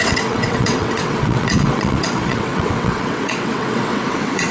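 Perforated metal serving spoon clinking as beef biryani is scooped and served onto a banana leaf: a string of light, irregular metallic clinks, about eight of them.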